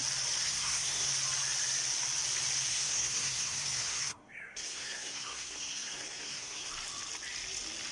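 Chicken pieces deep-frying in hot oil in a wok: a steady, bubbling sizzle, with a low hum under it in the first half. The sound drops out for a moment about halfway through and then carries on a little quieter.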